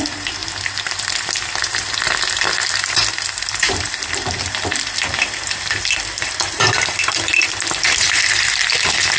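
Eggs frying in a shallow aluminium pan: steady sizzling with dense crackle and sharp pops of spitting fat, two louder pops a little after two and a half and three and a half seconds in. The crackle thickens over the last few seconds.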